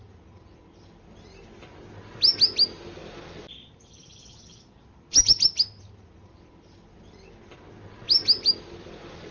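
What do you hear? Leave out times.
Siri-siri songbird singing.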